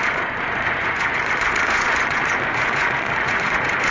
Mega Bridge, Bangkok lifting gantry
Samut Prakan, Thailand